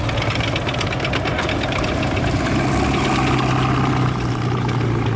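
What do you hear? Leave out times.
T-34/85 tank's V-12 diesel engine running under load as the tank drives over rough ground, its note rising and falling with the throttle, over the clatter of its steel tracks.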